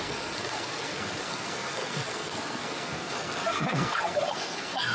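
Shallow headwater stream of the Manavgat River rushing steadily over rocks. About four seconds in, a person's voice is briefly heard over the water.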